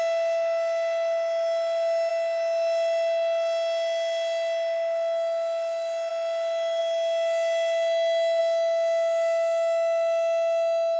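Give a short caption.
Federal Signal RSH-10A Thunderbeam outdoor warning siren sounding its steady single-tone Alert, slowly swelling and fading in loudness.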